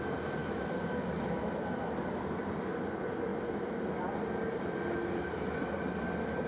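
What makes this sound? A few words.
electric train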